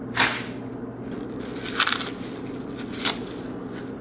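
Fresh curly kale leaves crumpled by hand and pushed down into a blender jar, giving three short crisp crunches about a second and a half apart, over a steady low hum.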